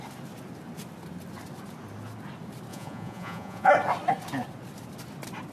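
A Doberman barking during rough play: one sharp bark about four seconds in, followed by a few shorter yips, and another bark right at the end.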